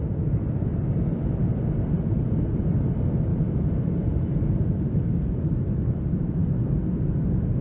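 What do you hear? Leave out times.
Steady in-flight cabin noise of a Boeing 737-800, heard from inside the cabin: the drone of its CFM56 engines mixed with airflow over the fuselage.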